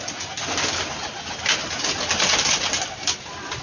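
Domestic pigeons cooing in a wire-mesh loft, with a few sharp clacks and rattles, the loudest about one and a half seconds in and a cluster a second later.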